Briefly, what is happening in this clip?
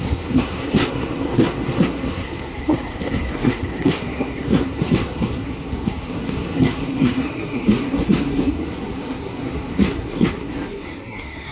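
Passenger coaches of an express train passing at speed: wheels clacking over rail joints in a steady repeating rhythm over a rolling rumble.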